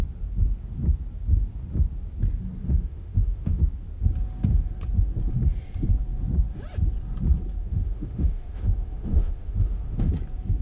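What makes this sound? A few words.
windshield wiper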